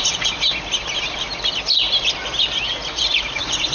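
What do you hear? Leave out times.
A foraging flock of California quail calling.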